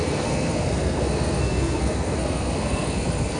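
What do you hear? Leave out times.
Steady, loud noise of jet aircraft on an airport apron.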